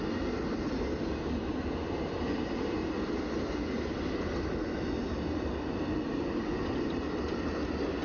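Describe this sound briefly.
Amtrak Auto Train's bi-level autorack cars rolling past: a steady rumble of steel wheels on rail, with faint high ringing tones and a few light clicks over it.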